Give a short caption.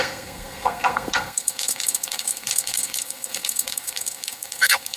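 Light, irregular metal clicking and tapping from a wrench working the thermal valve into the pressure washer pump's port.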